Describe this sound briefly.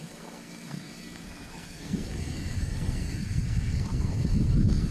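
Axial Capra RC rock crawler's electric motor and gears whining faintly as it creeps over gravel, with scattered small clicks of stones.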